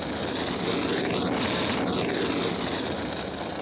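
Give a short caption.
An aircraft flying over.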